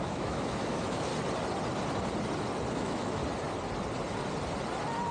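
Steady rush of small waves washing up on the sand, mixed with wind, and faint distant voices near the end.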